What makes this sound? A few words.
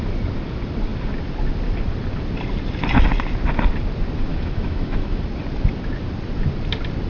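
fish splash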